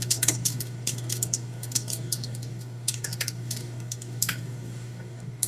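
Computer keyboard typing: irregular, scattered keystroke clicks over a steady low hum.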